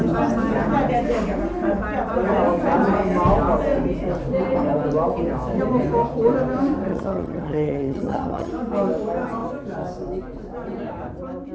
In der Blindenvereinigung Blindenhilfsverein Essen e.V. Der Klang der Stimmen und die Bewegung von Stühlen bei der Stammtischrunde.
At the friendly society for blinds. The sound of voices and the movements of chairs during the regular's table.
Projekt - Stadtklang//: Hörorte - topographic field recordings and social ambiences